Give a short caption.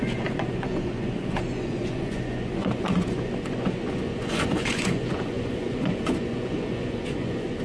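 Plastic door trim panel being handled and pressed into place on a van door: scattered clicks and knocks.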